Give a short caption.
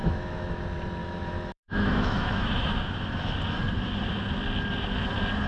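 Small outboard motor running steadily, driving an inflatable boat at speed over choppy water.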